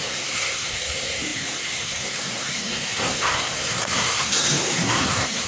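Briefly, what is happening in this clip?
Steady hiss of background noise with a few light clicks.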